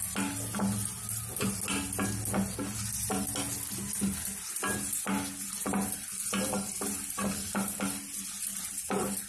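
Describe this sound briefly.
Cashews and almonds frying in ghee in a kadai, sizzling, while a spatula stirs them with quick, irregular clicks and scrapes against the pan.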